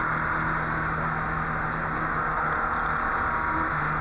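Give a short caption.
Volvo 144S's four-cylinder engine under load, heard from inside the cabin over wind and tyre noise.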